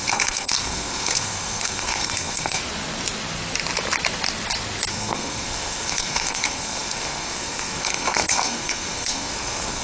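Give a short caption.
Hard plastic Lego bricks clicking and clattering as red bricks are pushed one at a time into a Lego magazine: many short, irregular clicks over a steady background hiss.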